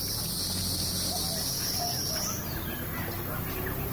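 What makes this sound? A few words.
insect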